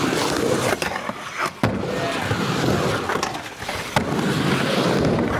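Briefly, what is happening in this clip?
Skateboard with urethane wheels rolling over concrete ramps, making a continuous rough rumble. Sharp clacks and knocks from the board and trucks hitting the coping and landing come several times throughout.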